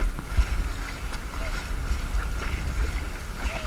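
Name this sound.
paddle splashes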